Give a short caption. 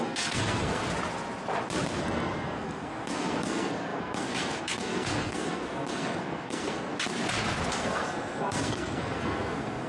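Aerial firework shells bursting in quick, continuous succession.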